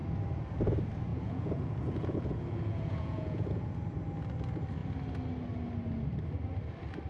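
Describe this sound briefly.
Caterpillar C13 ACERT diesel engine of a NABI 40-SFW transit bus, heard from inside the cabin as it runs with a deep steady drone and faint whines slowly sliding in pitch.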